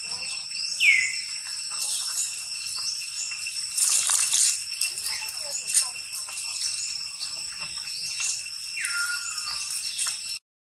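Steady high-pitched drone of insects, with two short falling whistle-like calls and a brief rustle near the middle. The sound drops out for a moment just after the start and again near the end.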